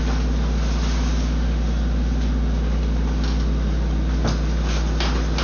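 A steady low hum, with a couple of faint clicks about four and a half and five seconds in.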